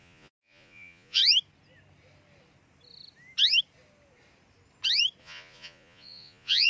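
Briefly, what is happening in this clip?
Canary giving sharp single call notes, each a quick high note dropping in pitch.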